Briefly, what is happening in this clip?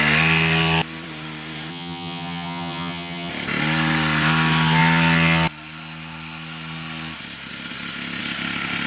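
49cc two-stroke minibike engine running and revving, its pitch rising and falling with the throttle, in several short clips that cut abruptly from one to the next.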